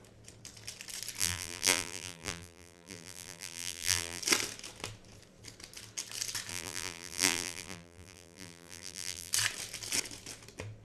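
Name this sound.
foil wrapper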